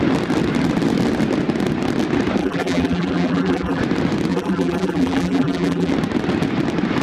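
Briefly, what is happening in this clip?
Mascletà.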